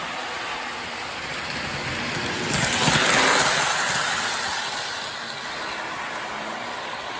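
Model electric passenger train in New Haven livery running on the layout track, a steady rolling rattle of wheels and motor. It grows loudest as it passes close about three seconds in, then fades as it moves away.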